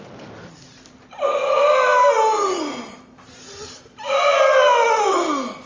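A person's voice wailing twice in long cries, each sliding down in pitch; the first begins about one and a half seconds in, the second about four seconds in.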